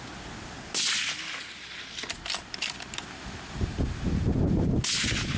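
Two suppressed rifle shots from a bolt-action rifle fitted with a Ross Precision .308 suppressor, about four seconds apart, each a sharp crack with a short decaying tail. Between them come a few quick metallic clicks of the bolt being cycled.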